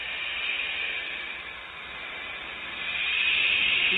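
Barn owl owlets giving their rasping hiss, the 'snoring' call of nestlings, which grows louder about three seconds in.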